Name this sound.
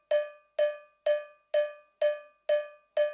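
cowbell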